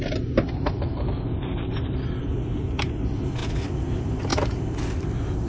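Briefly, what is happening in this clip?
Hands spreading loose fibrous bedding into a clear plastic worm bin: scattered light clicks, taps and rustles against the plastic.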